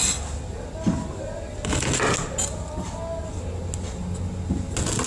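Kitchen knife chopping through a bundle of green beans onto a wooden cutting board: a few groups of quick cuts, the loudest about two seconds in.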